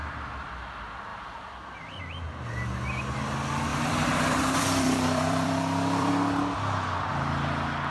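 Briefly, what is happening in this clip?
1977 Corvette C3's L82 350 V8 exhaust, plausibly the final no-cat, Magnaflow-muffler setup.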